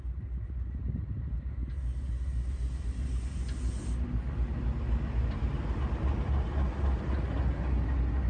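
Amtrak Genesis diesel locomotive and its coaches approaching and passing close by, with a heavy low rumble growing steadily louder as the train nears. A brief hiss about two to four seconds in.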